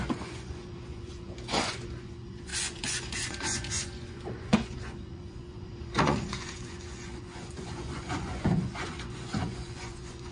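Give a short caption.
A microfiber towel rubbing and wiping across a painted steel truck panel, with short squirts from a spray bottle of cleaner in between, in irregular strokes.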